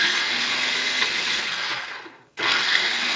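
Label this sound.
food processor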